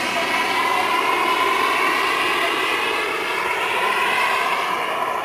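Turbine-powered radio-controlled scale Hughes 500 model helicopter in flight. Its small gas turbine gives a steady whine over the rotor noise, the pitch drifting slightly up and then back down as it passes.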